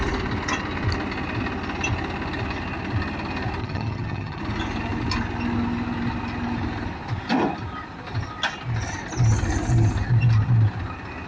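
Massey Ferguson 245 tractor's three-cylinder diesel engine running as it pulls a trailer loaded with sacks away down a dirt track. A single sharp knock about seven and a half seconds in.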